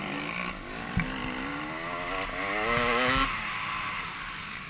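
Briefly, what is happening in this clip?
Dirt bike engine heard from the rider's helmet camera, revving up and dropping back again and again as it accelerates and shifts across rough ground, with a steady rush of wind noise over it.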